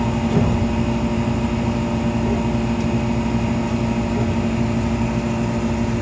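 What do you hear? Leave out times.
A motor or engine running steadily at one even speed, a constant drone with several fixed tones.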